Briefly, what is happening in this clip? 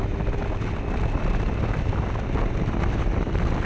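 Honda CBR900RR Fireblade's inline-four engine heard from behind the windscreen, climbing through the revs in several rising pulls as the bike accelerates through the gears.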